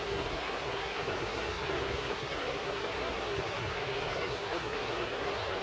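Wind buffeting the camera microphone, an uneven low rumble over a steady rushing hiss.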